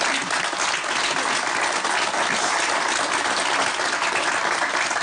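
Studio audience applauding: many people clapping together in a steady, dense patter that begins to taper off at the very end.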